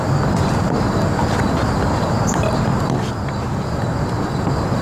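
A plastic RV plumbing vent cap being handled and pressed onto its vent pipe: several sharp plastic clicks and taps, the loudest about one second and three seconds in, over a steady background hiss.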